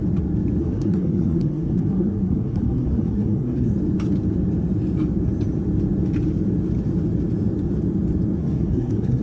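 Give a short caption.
Steady low rumble of an Airbus A330 airliner heard from inside the cabin.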